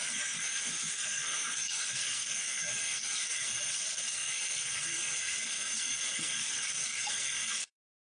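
Cold tap water running steadily into a stainless steel sink and colander, with a faint crackle of eggshell as a hard-boiled egg is peeled under it. The sound cuts off abruptly near the end.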